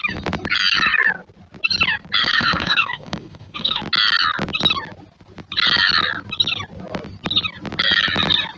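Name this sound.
albatross chick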